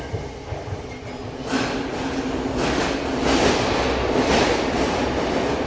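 Tokyo Metro 7000 series subway car running, heard inside the car: a low rumble of wheels on rail that grows louder about two seconds in, with a steady hum and several sharper clacks spaced about a second apart.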